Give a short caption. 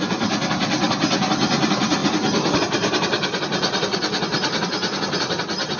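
Rail King plastic toy train running along plastic track, its small motor whirring with rapid, even clicking from the wheels. It grows louder as the train passes close and fades as it moves away.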